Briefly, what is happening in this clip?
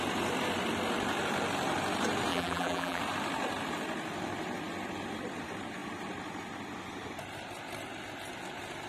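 Tractor diesel engine running, turning steadily.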